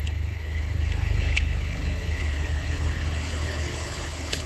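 A steady low hum, with a few light clicks from small parts being handled while a phone's screen is lifted off during a repair.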